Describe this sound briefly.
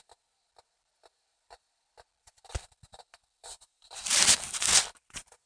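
P-SB7 spirit box sweeping through radio stations.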